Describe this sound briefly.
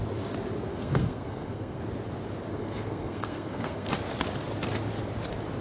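A zander being played and landed on a spinning rod.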